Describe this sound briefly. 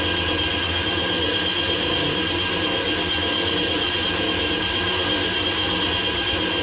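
Shimano Plays 3000 electric fishing reel's motor running steadily, winding line onto its spool under tension, with a steady high whine over a low hum.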